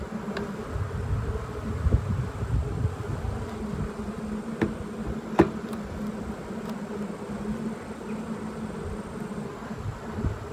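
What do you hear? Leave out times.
Honey bees buzzing steadily over an open horizontal hive, a low even hum.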